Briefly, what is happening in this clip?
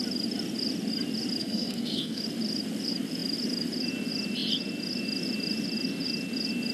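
Night insects chirping in a fast, even pulse.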